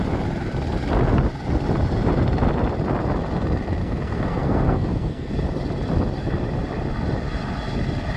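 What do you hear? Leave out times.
Helicopter turbine and rotor running loudly and steadily while a helicopter hovers low over the apron, with small surges in level.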